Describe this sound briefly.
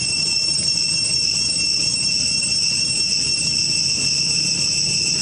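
Cicadas droning: a loud, steady high-pitched buzz that holds the same pitch throughout.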